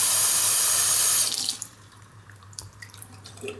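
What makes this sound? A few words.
water tap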